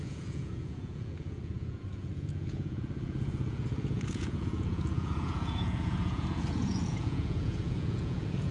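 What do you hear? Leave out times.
Street traffic.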